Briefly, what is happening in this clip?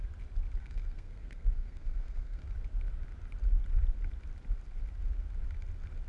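Wind buffeting the camera microphone during a downhill ski run, a gusty low rumble, over the steady hiss of skis gliding through powder snow.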